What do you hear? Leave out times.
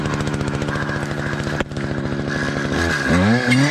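Two-stroke clearing saw (brush cutter with a circular blade) revving up and dropping back in short bursts, over and over, as it cuts through small birch stems and brush.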